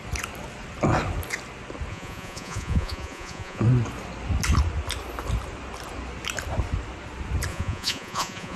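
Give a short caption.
Close-up eating sounds: chewing and crunching small crispy crumbs, with many short irregular crackles and clicks.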